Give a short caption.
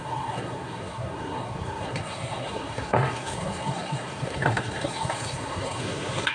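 Chopped okra sizzling in a stainless steel pan as a metal spatula stirs it.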